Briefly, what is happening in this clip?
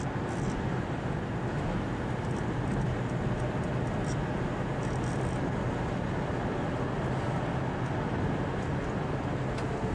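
Steady road and engine noise heard from inside a car driving at highway speed, with no breaks or changes.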